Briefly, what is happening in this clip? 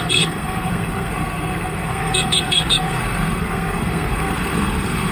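TVS Apache RTR 180 single-cylinder motorcycle running steadily at road speed. Its horn is sounded in quick runs of short beeps.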